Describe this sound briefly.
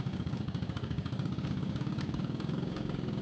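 1983 Yamaha Virago XV750's air-cooled V-twin running on choke just after a cold start, its carburettors freshly rebuilt and float levels reset. The engine speed swells up and settles back a few times.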